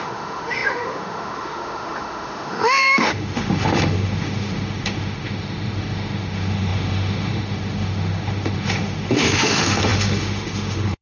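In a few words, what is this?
cat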